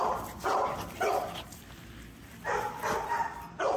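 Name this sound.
dog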